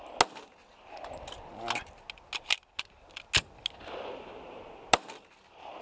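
Les Baer Extreme Tactical 1911 pistol firing .45 ACP rounds one at a time, several shots spaced roughly a second or more apart, with smaller sharp sounds between them.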